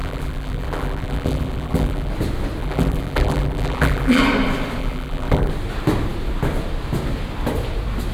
düsseldorf, data center - data center, walking
walk from the server area to exit, passing various security zones, including isolating devices and biometric scanners.